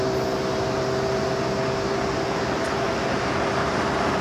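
Norfolk Southern freight train approaching behind GE ES44AC diesel locomotives: a steady engine drone over an even wash of noise.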